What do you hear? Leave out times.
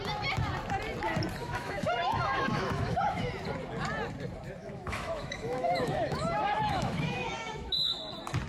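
A basketball bouncing on a sports hall floor during a game, mixed with players' voices calling out in the echoing hall.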